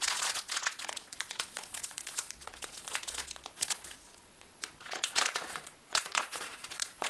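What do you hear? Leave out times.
Thin clear plastic snack bags and packets crinkling in irregular bursts as they are handled, filled with nuts and twisted shut.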